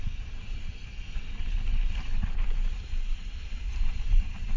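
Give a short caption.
Wind buffeting the camera's microphone with a fluctuating low rumble, over the noise of an Ibis Ripley mountain bike's tyres rolling fast on a packed-dirt trail during a downhill run.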